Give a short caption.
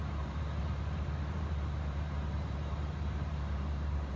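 Single-engine piston airplane's engine and propeller droning steadily, heard inside the cockpit in flight.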